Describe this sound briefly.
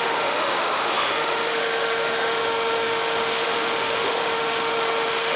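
Canister vacuum cleaner running steadily: a constant rush of air with a steady motor whine.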